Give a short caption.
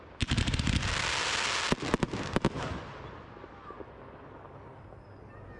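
Aerial fireworks display.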